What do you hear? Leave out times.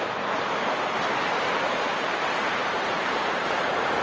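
Small waves breaking and washing up onto a sandy beach: a steady rush of surf.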